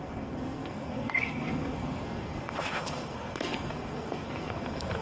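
A few sharp leather pops over a faint outdoor background, the loudest about three and a half seconds in: a pitched baseball smacking into a catcher's mitt.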